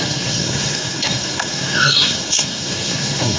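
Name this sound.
monkey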